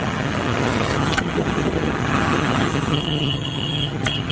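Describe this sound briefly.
Road traffic passing: vehicle engines running steadily.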